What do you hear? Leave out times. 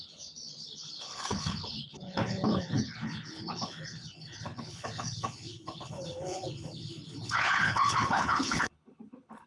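A rooster and hen clucking at close range.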